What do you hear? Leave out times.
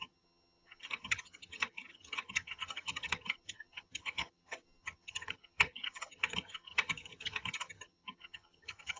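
Fast typing on a 60% mechanical keyboard with lubed Gateron Yellow linear switches, PBT keycaps and a foam layer in the Tofu60 case.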